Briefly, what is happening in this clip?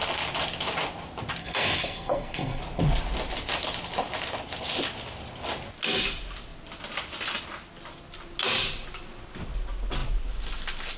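Hands-on building work over open floor joists.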